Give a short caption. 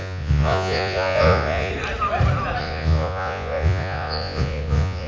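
Volleyball rally in a large gym: the ball is struck and bounces on the hardwood floor in a series of short thuds.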